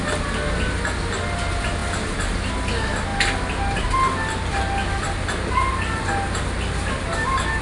Sec., Heping E. Rd., Da’an Dist. - In the convenience store inside
In the convenience store inside
Zoom H4n+ Soundman OKM II